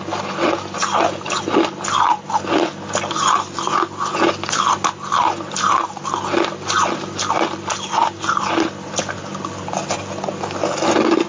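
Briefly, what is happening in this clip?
Person biting and chewing frozen flavoured crushed ice close to the microphone.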